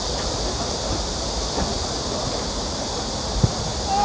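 A football kicked once near the end, a single sharp thud, over steady outdoor hiss and low rumble.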